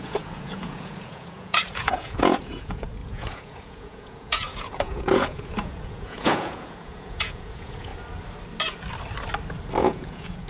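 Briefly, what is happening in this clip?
Long metal ladle stirring chicken pieces in thick masala in a large aluminium cooking pot, with irregular scrapes and knocks against the pot's side, over a steady low rumble.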